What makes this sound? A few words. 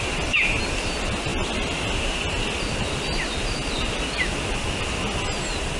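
songbird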